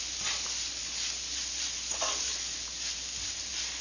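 Wooden spatula stirring sticky syrup-glazed dried anchovies around a nonstick frying pan, with a faint, soft sizzle from the pan on gentle heat and a few light scrapes.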